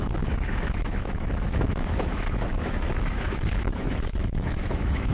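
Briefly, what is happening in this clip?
Wind buffeting the microphone held out of a moving passenger train's window, over the steady rumble of the train running along the track.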